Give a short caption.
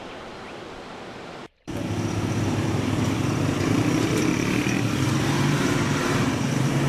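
Fast, rocky river rushing with a steady, even noise.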